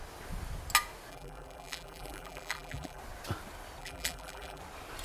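A few light clinks of ceramic plates and cutlery being handled on a wooden dining table, the sharpest about half a second in, over a low background rumble.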